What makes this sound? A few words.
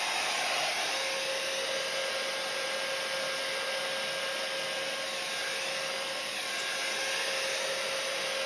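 hair dryer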